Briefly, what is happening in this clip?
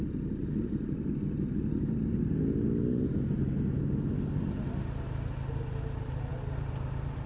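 Kawasaki Z900's inline-four engine heard from the rider's seat.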